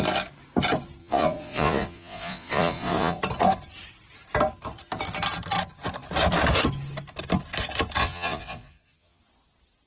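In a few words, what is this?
stove scraping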